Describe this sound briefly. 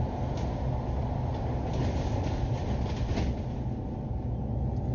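Steady low rumble of a bus's engine and tyres, heard from inside the bus on the move through a road tunnel.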